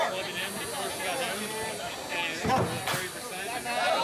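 Background talk and chatter from players and onlookers at a softball game, with one sharp crack about three seconds in, fitting a slowpitch bat hitting the ball.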